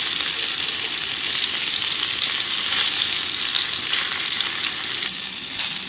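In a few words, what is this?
frying fish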